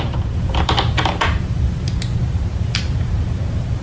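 Computer keyboard keys being pressed: a quick run of a few clicks about a second in, then a couple of single clicks later on.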